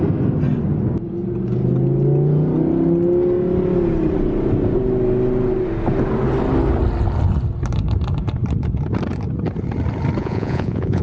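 Sports car engine pulling hard under acceleration, its pitch climbing and then holding, heard from inside a moving car. Over the last few seconds there is a rapid run of sharp cracks.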